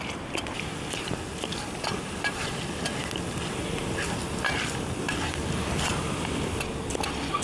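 Mushrooms frying in butter over a high campfire: a steady sizzle with irregular pops and crackles scattered through it.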